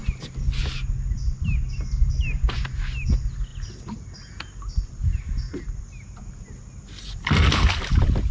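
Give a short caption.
Birds chirping in short repeated calls, with low knocks and rumble of handling on the boat.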